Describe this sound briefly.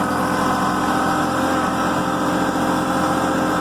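Kubota B2650 compact tractor's three-cylinder diesel engine running steadily, heard from the driver's seat while the tractor carries logs in its front loader.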